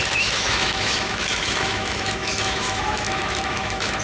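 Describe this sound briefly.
Thin clear plastic bags rustling and crinkling as small action-camera mounts are taken out and handled.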